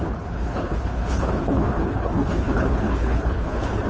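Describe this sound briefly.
Shonan Monorail's rubber-tyred suspended car running along its overhead track, heard from inside the car.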